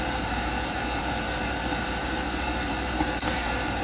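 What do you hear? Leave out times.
Steady room noise: an even hiss over a low hum.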